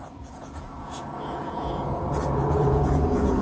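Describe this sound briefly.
Reliance Ravenwood No. 2 pencil scratching on graph paper in short strokes as it shades small swatches and writes words.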